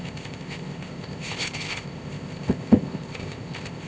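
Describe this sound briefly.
Hands handling a multi-groove pulley and a cogged V-belt on a bus engine: scattered metallic clicks, taps and scrapes over a steady low hum.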